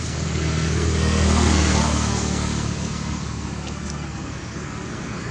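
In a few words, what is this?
vehicle engine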